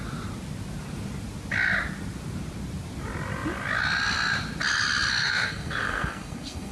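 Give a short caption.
A bird calling.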